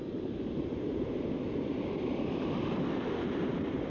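Ocean surf breaking and washing up the beach, a steady rush, with wind buffeting the microphone.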